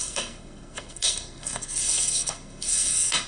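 Twist-lock leg collars of a G-raphy 58-inch aluminium tripod being turned by hand, heard as rubbing scrapes with a few sharp clicks.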